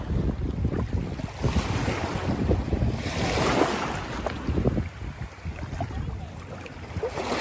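Small waves washing in over a rocky shore in shallow water, the wash swelling and fading several times and loudest near the end, with wind buffeting the microphone as a steady low rumble.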